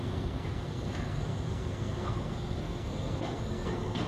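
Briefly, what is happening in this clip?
Drilling rig machinery running with a steady heavy low rumble.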